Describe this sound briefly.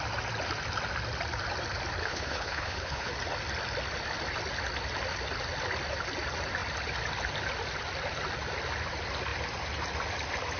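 Shallow creek running over stones and gravel riffles, a steady babbling and trickling.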